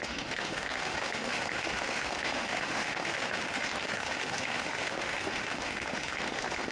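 Audience applauding an orchestra at the end of a piece: many hands clapping densely and steadily.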